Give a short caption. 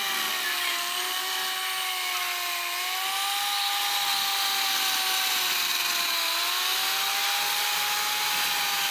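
Handheld electric power tools with sanding discs running against carved wood. The motor whine sags and recovers in pitch again and again as the discs are pressed into the wood.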